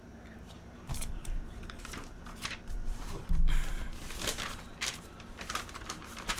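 Sheets of printer paper rustling and crinkling as they are picked up and leafed through, with a dull bump on the desk about three seconds in.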